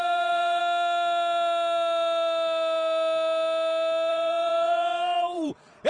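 Brazilian football commentator's goal cry: one long "Gooool!" held on a single high pitch. About five and a half seconds in, the pitch falls and the cry breaks off.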